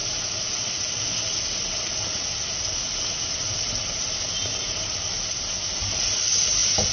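Garlic pickle, garlic cloves and chillies in sesame oil with tamarind pulp, sizzling and bubbling in a frying pan on the stove: a steady soft hiss that grows louder near the end.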